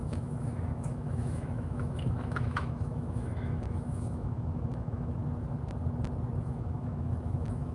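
Steady low background hum of room noise with a few faint light clicks and taps, most of them bunched about one and a half to two and a half seconds in.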